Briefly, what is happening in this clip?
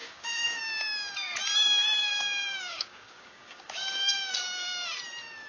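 Kittens meowing over and over: about six drawn-out, high, whiny meows, several sliding down in pitch.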